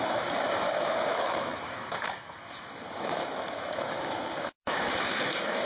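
Skateboard wheels rolling over rough pavement, with a couple of sharp clacks of the board about two and three seconds in. The sound drops out for a moment near the end.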